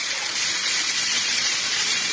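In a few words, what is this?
frying chicken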